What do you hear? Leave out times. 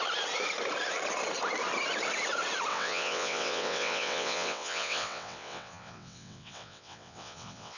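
Electric motors and geared drivetrains of Axial SCX10 scale RC crawler trucks whining as they climb a dirt slope, the pitch rising and falling with the throttle.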